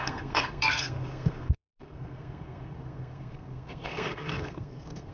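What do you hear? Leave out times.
Thick freezer frost being scraped and rubbed off by hand.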